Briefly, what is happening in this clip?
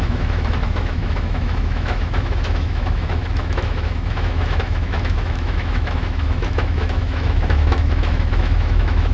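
Steady rain falling.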